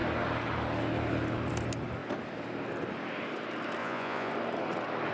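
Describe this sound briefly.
Piston engines and propellers of two light aircraft, an Auster and an L-19 Bird Dog, droning steadily as they fly overhead together.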